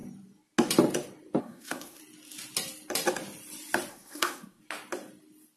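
Metal spoon scooping soft watermelon flesh out of a halved melon and spooning it into a plastic blender cup: an irregular string of short wet scrapes and clicks.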